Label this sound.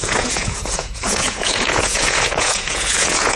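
paper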